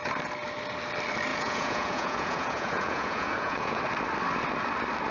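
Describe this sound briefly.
Early prewar Lionel electric toy train running on tinplate track, heard up close.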